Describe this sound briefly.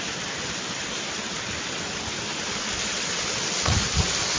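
Steady rush of a waterfall pouring over rock close by, with a few short shouts.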